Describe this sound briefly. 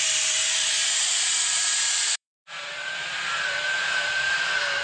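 Handheld electric sander running steadily against a fibreglassed marine-plywood daggerboard, shaping it: a motor whine that wavers a little in pitch as it is pressed on, over the hiss of the abrasive.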